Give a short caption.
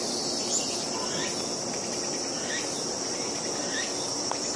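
Insects in the garden trees.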